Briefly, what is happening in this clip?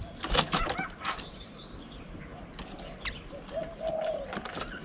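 Mynas at a feeding table: scattered chattering calls, wing flaps and pecking clicks.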